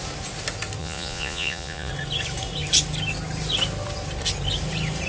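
Albino budgerigars chirping: scattered short, high chirps throughout, with a louder cluster of calls near the end, over a low background rumble.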